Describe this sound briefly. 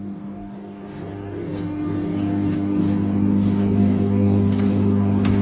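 Microwave oven running.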